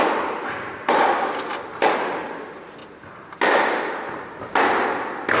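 Tennis rally: a ball struck hard by rackets six times, roughly a second apart, each crack ringing out in the hall's echo.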